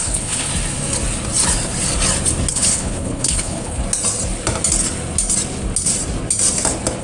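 Metal spatula stirring and scraping eggplant and chicken in a stainless steel wok, with the sauce sizzling over a raised flame. The spatula scrapes and knocks against the pan at irregular moments throughout.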